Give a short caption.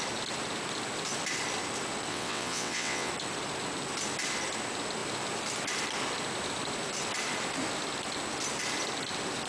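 Shanklin OMNI-G shrink-wrapping machine and T-71 shrink tunnel running.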